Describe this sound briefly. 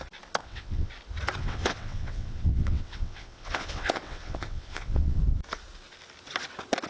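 Skateboard on an asphalt court: its wheels roll in several short runs, with repeated sharp clacks as the tail snaps and the board lands during ollie attempts.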